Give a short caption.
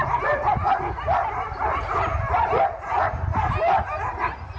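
Many sled dogs barking and yipping at once in a continuous, overlapping chorus. This is the excited clamour of sled dogs keyed up before a run.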